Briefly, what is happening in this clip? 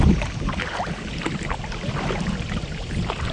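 Kayak paddling: the paddle dips and splashes, with water dripping in many short ticks.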